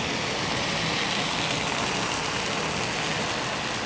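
Appam batter sizzling steadily in a hot appam pan.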